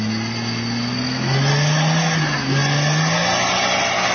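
Off-road 4x4's engine revving hard under load as the vehicle struggles in a muddy rut, its pitch sliding up and down and climbing about one and a half seconds in, with a loud rushing hiss over it from then on.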